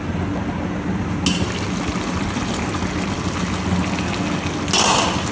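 Rice pulao simmering in an open pot, small bubbles popping on its surface over a steady low hum, with a short louder noisy burst about four and a half seconds in.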